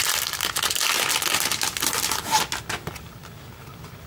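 Clear plastic wrapper crinkling and tearing in quick, irregular crackles as it is peeled open around a stack of photo cards, stopping about three seconds in.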